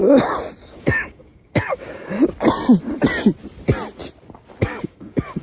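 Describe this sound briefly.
A man coughing after a very big hit from a cannabis vape.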